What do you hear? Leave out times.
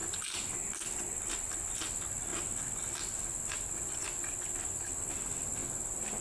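Close-miked eating sounds: scattered sharp clicks and crunches of chewing and of hands handling food and leafy greens.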